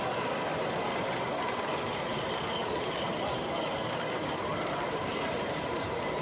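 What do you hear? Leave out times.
Model railway trains running on an exhibition layout: a steady rolling noise from the track, under the general hubbub of a busy hall.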